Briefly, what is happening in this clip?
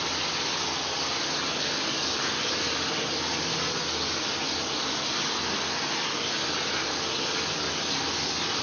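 Plaster spraying machine running steadily, pumping gypsum plaster through its hose, with a loud hiss of compressed air at the spray gun as the plaster is sprayed onto the wall.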